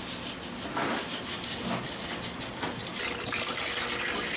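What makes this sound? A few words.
water tap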